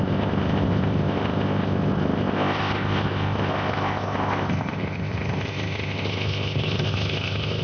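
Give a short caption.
Outrigger boat's engine running steadily.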